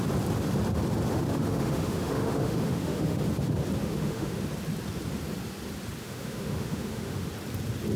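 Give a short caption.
Steady rain.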